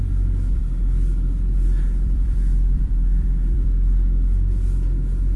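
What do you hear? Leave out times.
UAZ Patriot's ZMZ Pro petrol engine running steadily at low revs as the SUV crawls off-road in low-range four-wheel drive.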